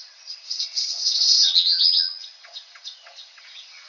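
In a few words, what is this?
bird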